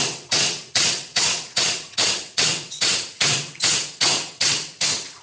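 Cybergun Colt 1911 CO2 blowback airsoft pistol firing a steady string of about a dozen shots, roughly two a second. The magazine is fired empty and the slide locks back after the last shot, a little before the end.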